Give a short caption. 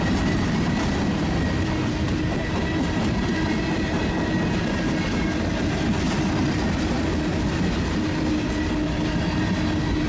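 Freight train of covered hopper cars rolling past close by: steady rumble and clatter of wheels over the rail joints, with a continuous ringing tone running under it.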